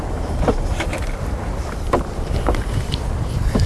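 Manual soft top of a 2013 Corvette convertible being folded by hand: five or so scattered light clicks and knocks from the top's frame and fittings over a steady low rumble.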